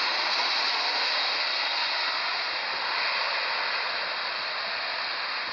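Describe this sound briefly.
Boeing 737 jet airliner in Southwest Airlines colours flying low overhead on final approach.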